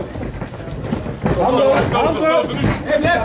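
Men's voices shouting from ringside, coaching a fighter during the bout, with a quieter gap in the middle.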